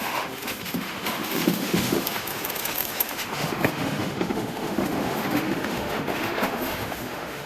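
Draft horse's hooves crunching through snow as it skids a log, with the scraping rumble of the log dragged over snow and forest floor.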